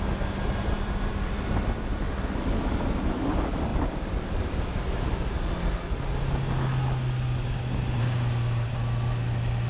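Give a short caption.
Honda CB650R's inline-four engine, restricted to 35 kW for the A2 licence, running under way with heavy wind rush.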